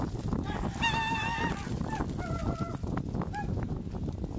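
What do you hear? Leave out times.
A large flock of pigeons taking off together, their wings making a dense, loud clatter.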